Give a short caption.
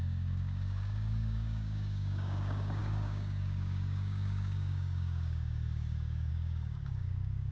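Jeep Wrangler Rubicon's engine running at low revs, its pitch stepping up and down with the throttle while crawling an off-road trail.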